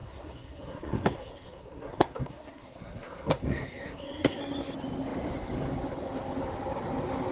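Wind rumbling on the microphone with a few sharp knocks, then from about four seconds in a steady motor vehicle engine hum that keeps building.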